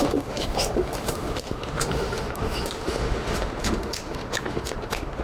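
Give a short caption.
A person biting and chewing glazed braised pork trotter close to the microphone: a dense, continuous run of sharp mouth clicks and smacks.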